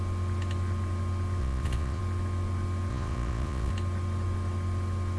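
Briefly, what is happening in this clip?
Steady low hum with a faint steady whine above it, and faint clicks at irregular intervals.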